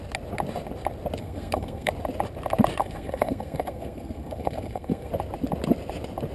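Hoofbeats of ridden horses on a sandy dirt trail: irregular soft clops and sharp clicks, several a second.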